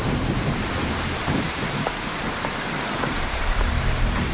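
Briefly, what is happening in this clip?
Storm sound.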